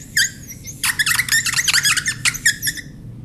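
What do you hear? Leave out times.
Paint marker tip squeaking across a 3D-printed plastic sign in quick, short strokes as the raised letters are filled in. The squeaks come in long runs, broken by a couple of brief pauses.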